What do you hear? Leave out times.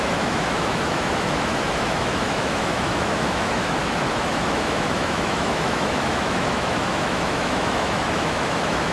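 Rushing water of river rapids and a waterfall, loud and steady throughout.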